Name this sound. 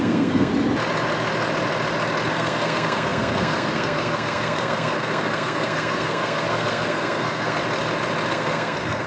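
engine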